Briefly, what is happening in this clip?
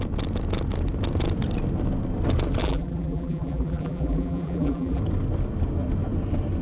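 Road noise inside a moving car: a steady low rumble with rattles and a couple of sharp knocks.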